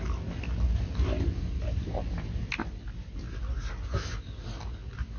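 Close-up chewing and mouth smacking of someone eating rice and smoked pork, with a few sharp wet clicks, the loudest about two and a half seconds in.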